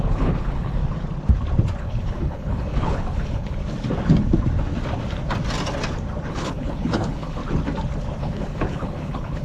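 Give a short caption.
A wire crab pot hauled up by rope beside an aluminium dinghy: water splashing and dripping, with scattered knocks and rattles, over a steady low rumble of wind on the microphone.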